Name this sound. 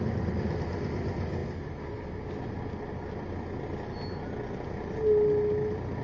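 bus engine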